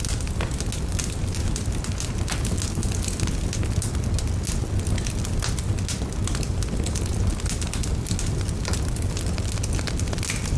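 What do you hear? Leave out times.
Fire crackling, with irregular sharp pops over a steady low rumble.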